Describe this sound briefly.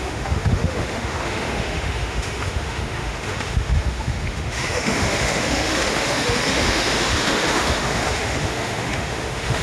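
Small sea waves washing in shallow water, with wind buffeting the microphone.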